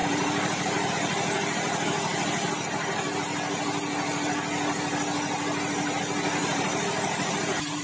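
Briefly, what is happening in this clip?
Sawmill band saw running steadily while ripping red meranti timber into boards: a continuous machine hum with the hiss of the blade in the wood.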